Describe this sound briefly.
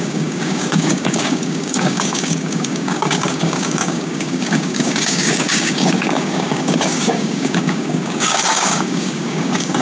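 Water rushing steadily over the expanded-metal riffles of a gold-panning sluice box.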